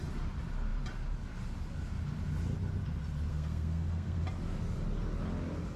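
Porterhouse steak sizzling hard on a cast-iron sizzling plate as the fat flares up in big flames, over a steady low rumble. A few sharp metallic clicks from tongs.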